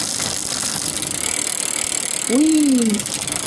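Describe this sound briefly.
Electric bike drivetrain turning while the bike is held off the ground: the chain runs through the rear derailleur and the freewheel ticks rapidly.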